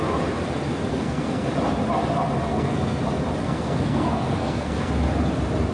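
Dark-ride car rolling along its track, a steady low rumble with some clatter.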